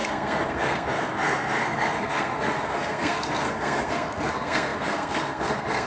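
Gas soldering torch burning with a steady hiss while its flame heats a gold bracelet joint for soldering.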